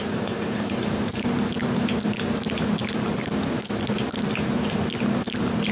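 Close-miked hand sounds: palms rubbing and fingers working toward the microphone, giving a quiet run of soft, irregular sticky clicks and crackles over a faint low hum.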